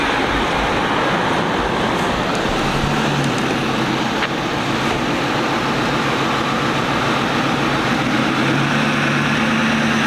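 Lifted trucks on oversized off-road tires driving slowly past: a steady noise of engines and tires, with a low engine hum that comes and goes from about two and a half seconds in.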